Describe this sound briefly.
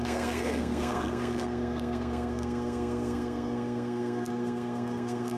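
Steady hum.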